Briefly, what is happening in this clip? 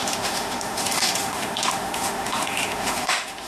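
A Jack Russell terrier chewing a raw squirrel carcass.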